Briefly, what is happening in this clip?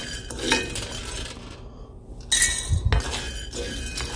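Nearly finished roasted coffee beans rattling and scraping against a cast iron skillet as they are stirred with a wooden spatula, in about eight short, irregular bursts.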